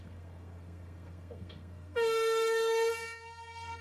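A ship's horn gives one loud, steady blast of about a second, starting about two seconds in and then fading away, over the low, steady drone of the vessel's engine.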